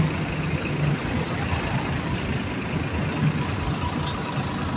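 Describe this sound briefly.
Irisbus Citelis city bus in street traffic: a steady traffic rumble.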